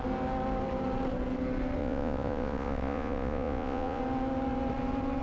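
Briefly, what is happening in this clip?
Kawasaki Ninja ZX-10R's inline-four engine accelerating hard through the gears.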